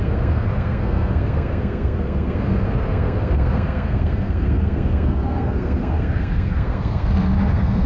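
Airflow of paraglider flight buffeting the camera microphone, a steady low rumbling wind noise. About two-thirds of the way in, the flight variometer gives two short beeps.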